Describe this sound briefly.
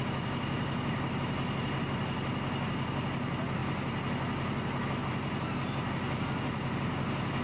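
KTMB Class 24 diesel locomotive engine running steadily.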